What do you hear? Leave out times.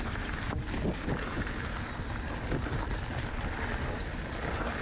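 Mountain bike descending a rough dirt trail at speed: wind rushing over the microphone, with tyre roar and frequent sharp clacks and rattles as the bike runs over roots and rocks.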